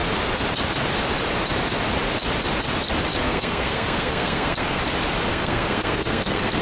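European hedgehog crunching dry kitten biscuits: faint, irregular sharp clicks, several a second, over a steady background hiss.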